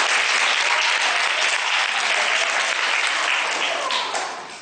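Audience of seated schoolchildren and staff applauding, a dense burst of clapping that dies away near the end.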